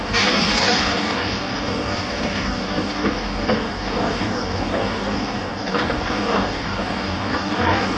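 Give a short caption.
Heavy demolition machinery running steadily: diesel engines of excavators and a tracked mobile rubble crusher.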